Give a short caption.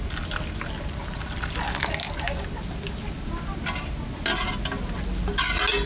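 Coconut milk poured in short splashing pours from a metal bowl into a stainless steel bowl of rice flour.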